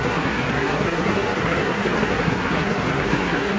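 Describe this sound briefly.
Steady rush of white water pouring over a wide man-made falls at a fishway weir.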